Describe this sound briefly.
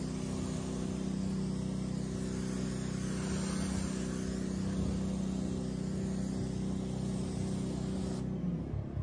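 Pressure washer spraying water: a steady hiss over a steady low hum.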